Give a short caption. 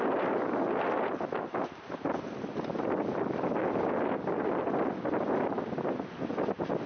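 Wind buffeting the microphone: a loud, rushing noise that surges and eases unevenly.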